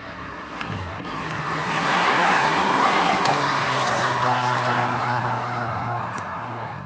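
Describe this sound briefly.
A silver B8 Audi sedan drives up and passes close by.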